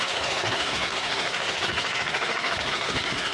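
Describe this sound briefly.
Helicopter noise heard from inside the cabin.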